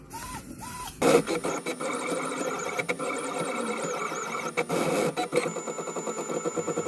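Open-frame FDM 3D printer at work: its stepper motors whir and whine in shifting pitches as the print head moves back and forth. It starts suddenly about a second in.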